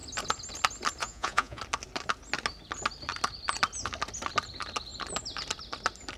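Horse hooves clip-clopping in quick, uneven beats, as of horses travelling along a road, with high repeated chirping over them.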